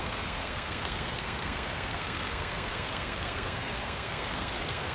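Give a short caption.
Steady rain pattering on a window pane.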